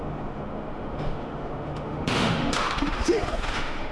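A sudden loud rushing hiss starting about halfway through and lasting nearly two seconds: a shaken plastic Coke bottle bursting open and spraying.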